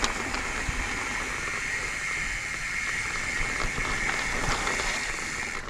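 Mountain bike riding over a rough, wet grassy dirt track: a continuous rushing noise of tyres and brushing grass with scattered knocks and rattles. A steady high hiss stops about five and a half seconds in.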